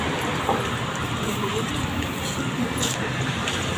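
Indistinct voices of people talking, too faint for words to be made out, over a steady background hiss.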